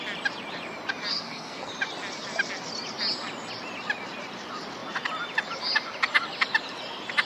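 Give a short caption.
Great crested grebes calling while mating on their floating nest.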